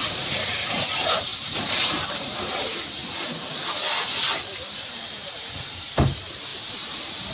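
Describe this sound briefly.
Water from a hand-held garden hose spraying and splashing on the car's door jamb and body panels, a steady hiss that swells and eases as the stream moves.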